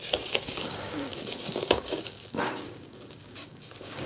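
Bubble-wrap plastic bag crinkling and crackling in irregular sharp clicks as it is held taut and cut open with a knife blade.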